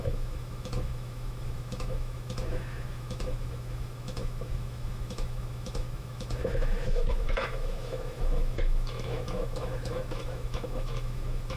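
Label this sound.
computer mouse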